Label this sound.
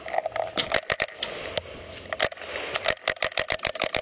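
paintball gun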